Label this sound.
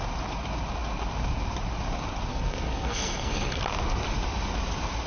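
rain ambience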